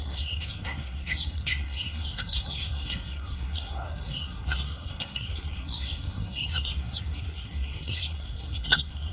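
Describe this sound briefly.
Helmeted guinea fowl and keets calling.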